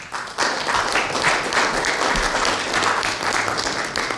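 Audience applauding, many hands clapping at once; it starts abruptly and dies away near the end.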